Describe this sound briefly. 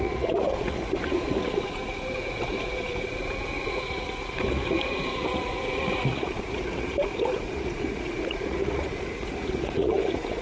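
Underwater sound picked up through a camera's waterproof housing: a constant low wash of moving water, broken by a few louder knocks and splashes.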